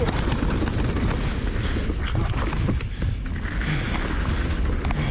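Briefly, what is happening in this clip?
Mountain bike rolling fast down a dirt and gravel trail, heard through a body-mounted action camera: heavy wind buffeting on the microphone with tyre noise and scattered sharp clicks and rattles from the bike and loose stones.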